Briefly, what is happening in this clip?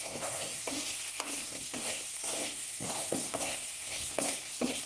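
Sliced onion, green beans and carrots sizzling in hot oil in a metal wok, sautéing, while a wooden spatula stirs and scrapes them against the pan in frequent short strokes.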